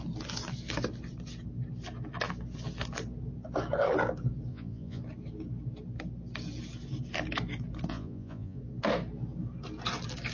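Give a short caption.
A 2019 Bowman Draft baseball card foil pack being torn open and its wrapper crinkled.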